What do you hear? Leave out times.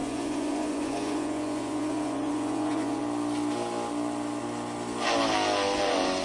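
Electric forage chopper-grinder running with a steady hum.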